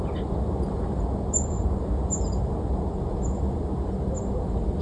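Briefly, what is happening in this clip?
Small songbirds chirping.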